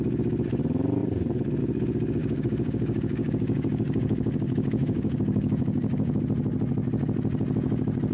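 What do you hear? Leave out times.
CFMoto 400NK's parallel-twin engine idling through an aftermarket M4 muffler.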